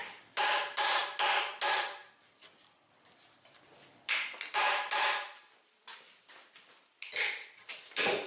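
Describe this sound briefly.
Steel claw hammer striking a chisel to knock out the waste between saw kerfs in a white oak lap joint: sharp, ringing blows in short clusters of two to five, with brief pauses between.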